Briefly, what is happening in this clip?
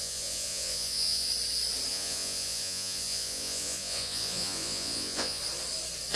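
Traxxas Alias mini quadcopter's motors and propellers whining steadily as it flies.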